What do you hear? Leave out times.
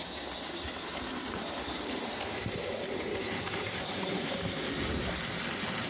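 Trix HO-scale 040D model steam locomotive and its wagons running on the layout track: a steady steam-like hiss over the rolling rattle of small wheels on the rails.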